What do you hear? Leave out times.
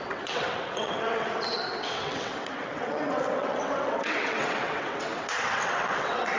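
Table tennis balls ticking on tables and paddles in several rallies at once, a quick irregular patter of light clicks, over voices talking in the background.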